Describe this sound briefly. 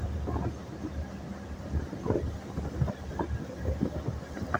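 A boat's engine running with a steady low drone, with wind buffeting the microphone.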